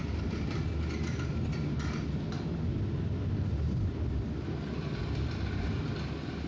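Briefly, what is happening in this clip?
Small geared DC motors of a wheeled robot running as it drives across a hard tiled floor.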